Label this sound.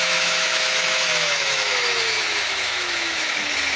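angle grinder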